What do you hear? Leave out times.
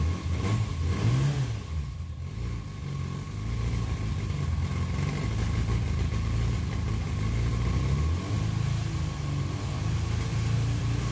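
1992 Yamaha Seca II's four-cylinder engine running on its stock exhaust.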